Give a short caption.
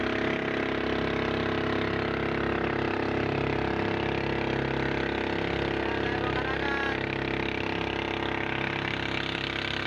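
Small pull-start boat engine running steadily as the boat moves across the water.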